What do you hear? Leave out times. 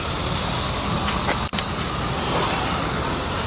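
Steady low hum and rumble of outdoor background noise around open wood-fired grills, with a few faint crackles from the fires.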